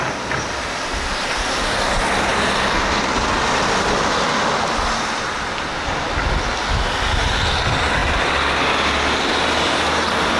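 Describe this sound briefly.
A motor vehicle running close by.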